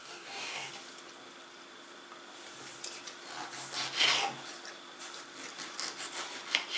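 Kitchen knife slicing a tomato on a wooden cutting board: a few short rasping cuts, the loudest about four seconds in and just before the end, with light clicks between them.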